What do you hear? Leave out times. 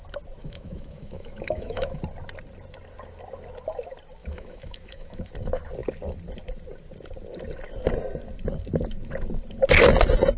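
Underwater noise picked up by a speargun-mounted camera: a low, uneven rumble of water against the housing.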